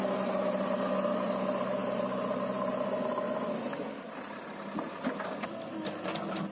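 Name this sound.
backhoe loader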